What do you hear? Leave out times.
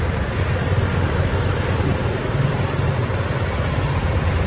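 Hoa Mai light dump truck's diesel engine, loaded with sand, running at low speed, heard from close behind.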